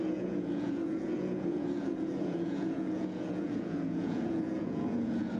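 Winged dirt-track sprint cars' V8 engines running at race speed, a loud steady drone whose pitch bends slightly as cars pass.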